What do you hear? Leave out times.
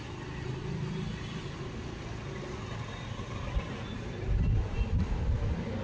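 Steady low rumble of street traffic, growing slowly louder.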